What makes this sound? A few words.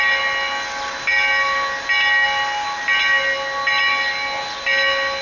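locomotive bell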